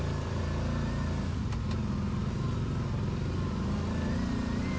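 ATV's V-twin engine running steadily.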